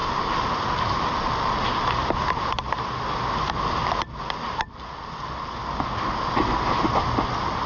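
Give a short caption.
Heavy rain falling steadily on a paved parking lot and parked cars, a continuous hiss.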